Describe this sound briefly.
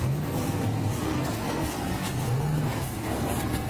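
Engines of several off-road race buggies running and revving as they crawl over rocks, their pitch repeatedly rising and falling over a steady mechanical din.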